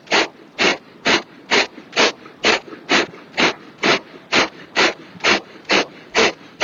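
Kapalabhati breathing: sharp, forceful exhalations puffed out through the nose by snaps of the belly, about two a second in an even rhythm, sixteen in a row, stopping near the end.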